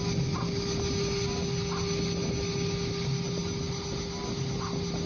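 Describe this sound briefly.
CNC engraving machine's spindle running at steady speed while its bit cuts lettering into aluminium composite panel.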